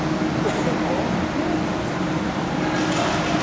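Steady, reverberant hall noise with indistinct voices in the background.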